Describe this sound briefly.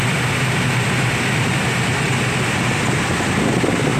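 Steady road noise of a moving car heard from inside the cabin: engine hum and tyre and wind noise, even throughout.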